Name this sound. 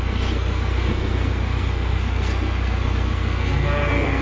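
sheep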